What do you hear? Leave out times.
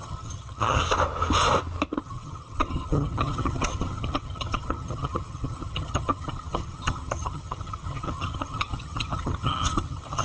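Close-miked chewing and biting of a macaron.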